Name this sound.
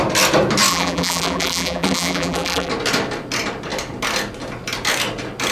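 ratchet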